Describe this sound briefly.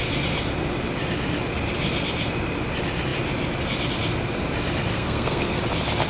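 Insects trilling steadily on one high pitch.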